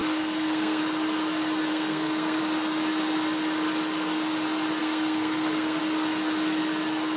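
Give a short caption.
A carpet-machine shop vac runs at full speed with its exhaust air blowing out through PVC pipe jets. It makes a steady, loud rushing with a constant hum.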